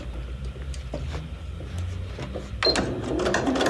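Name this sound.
sewing machine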